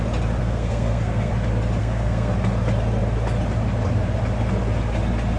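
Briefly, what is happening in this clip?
Miniature ride-on zoo train running along its track, heard from one of its cars: a steady low drone with rumble from the wheels.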